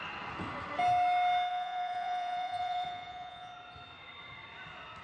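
Basketball scoreboard buzzer sounding one loud, steady tone about half a second in. It holds for about two seconds, then fades away over about a second.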